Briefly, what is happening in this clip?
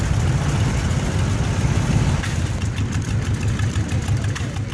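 Antique farm tractors driving slowly past one after another, their engines chugging in a steady, even rhythm.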